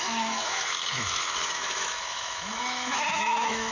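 Electric sheep shears buzzing steadily while a sheep bleats several times, the longest and loudest bleat coming about three seconds in.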